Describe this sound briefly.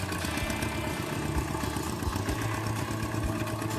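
Kubota walk-behind hand tractor's single-cylinder diesel engine running steadily as it pulls a disc plough through dry soil.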